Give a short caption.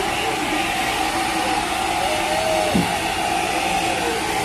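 Electric hair dryer blowing steadily, a constant rushing noise with a steady hum under it.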